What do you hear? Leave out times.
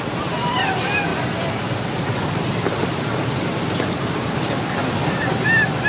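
Baby long-tailed macaque crying.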